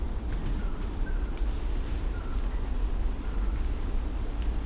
Raindrops from leaves, an owl, footsteps coming close, something´s barking close by - i doubt it´s a dog - could it be a deer?
overnight recording with SD Mixpre II and Lewitt 540s in NOS setup
Mecklenburg-Vorpommern, Deutschland